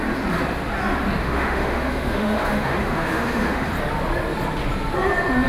Taipei Bridge Station, New Taipei city - the MRT stations